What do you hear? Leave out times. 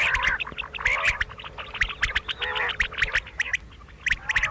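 Several common quail calling over one another.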